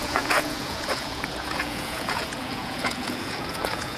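Wind buffeting the camera microphone in a steady low rumble, with scattered crunching footsteps on a dry dirt and gravel path.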